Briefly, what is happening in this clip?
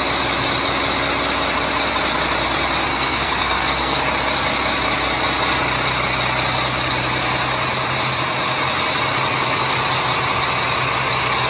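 Volvo Penta D12-450 marine diesel, a 12-litre inline six, running at a steady speed.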